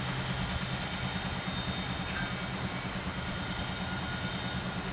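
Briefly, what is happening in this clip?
Cook oil-well pumpjack running: a steady low drone with a fast, even throb, and faint steady high tones above it.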